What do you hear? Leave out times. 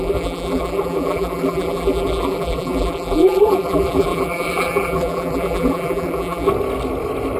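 Wind and tyre noise from a bicycle coasting downhill on an asphalt road, a steady rush with a low hum that rises slowly in pitch.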